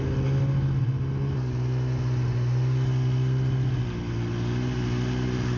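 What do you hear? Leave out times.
Snowmobile's two-stroke engine, a 2017 Arctic Cat M8, running at a steady high pitch while riding across snow.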